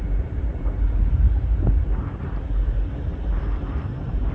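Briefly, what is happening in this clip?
Distant CFM56-7B jet engines of a Boeing 737-700 running at taxi power, a faint steady whine under heavy wind rumble on the microphone.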